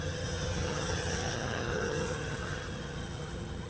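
Electric motor and propeller of an E-flite P-47 Thunderbolt radio-controlled plane whining faintly overhead, growing louder to about halfway and then fading, its pitch dropping slightly.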